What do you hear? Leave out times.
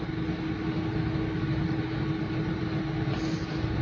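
Panasonic microwave oven running while heating a mug: a steady hum with the whir of its fan, unbroken throughout.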